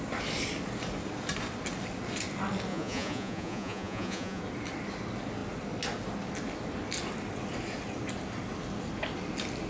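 Close-up eating sounds of a mouthful of rice and fish curry being chewed, with scattered sharp, wet smacking clicks.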